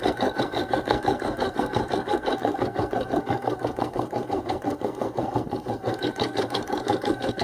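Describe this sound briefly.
Baby Lock Ellure Plus embroidery machine stitching at a fast, even rhythm.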